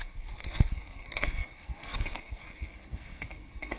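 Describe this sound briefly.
Skateboard wheels rolling over asphalt and concrete: a rough, steady rumble broken by frequent clicks and knocks.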